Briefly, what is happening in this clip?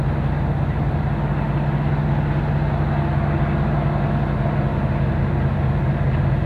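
Diesel locomotive engines running with a steady low drone that grows gradually louder.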